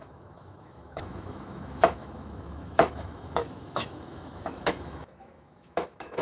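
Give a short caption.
Chinese cleaver chopping bell peppers on a cutting board.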